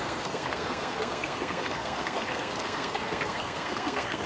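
Shallow river water running steadily over stones.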